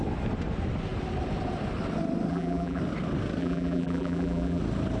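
Go-kart driven at speed on a track, heard from the onboard camera: a steady, loud motor drone with a thin whine that wavers slightly in pitch, and wind buffeting the microphone.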